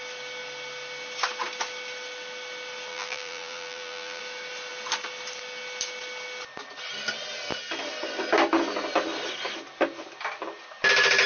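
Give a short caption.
Brush strokes and light rubbing and clicks on a wooden beam over a steady background hum.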